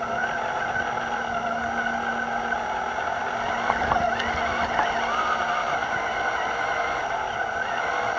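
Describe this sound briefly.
The electric motor and gear drivetrain of an Axial Wraith RC crawler truck whining as it drives, the whine's pitch wavering up and down as the speed changes.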